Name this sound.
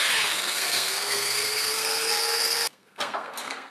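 biscuit joiner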